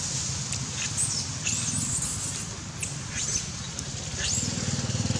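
A small engine running with a steady low hum. It grows louder about four and a half seconds in, then drops away suddenly near the end. Short high chirps sound over it now and then.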